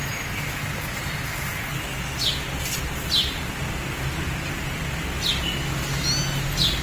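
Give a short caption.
Small birds chirping: about a dozen short, high chirps that drop in pitch, scattered irregularly, over a steady low rumble that swells a couple of times.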